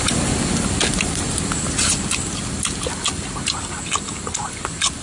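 Small wood campfire crackling, with irregular sharp pops and snaps, two or three a second, over a low steady rumble.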